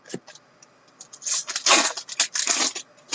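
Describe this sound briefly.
Trading cards being slid and flicked against one another in the hands: a few single clicks.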